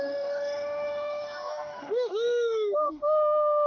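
A person cheering with long drawn-out whoops: one call held steady for about two seconds that dips in pitch, then a second held call starting about three seconds in that falls away near the end.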